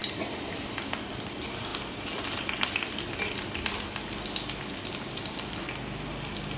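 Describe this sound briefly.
Cumin seeds and garlic cloves sizzling in hot oil in an iron pan, stirred with a steel spoon, with a steady hiss and occasional small ticks. This is the tadka being fried until the garlic turns light brown.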